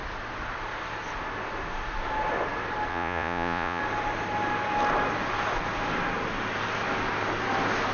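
Jet airliner engines: a steady loud rushing noise with a faint whine that slowly falls in pitch.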